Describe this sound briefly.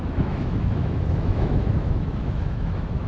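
Wind buffeting the microphone, a steady low rumble, with the wash of the sea's surf underneath.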